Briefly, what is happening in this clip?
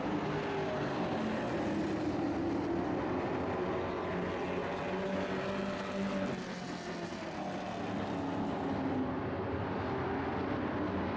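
Dirt-track race trucks' engines running hard at racing speed, their engine notes rising and falling as the trucks go through the turns and past.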